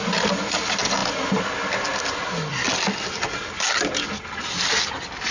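Hand trowel and sponge float scraping and rubbing fresh rapid-set repair mortar into a pitted concrete step, in irregular strokes, filling the holes in the surface. A single sharp knock near the end.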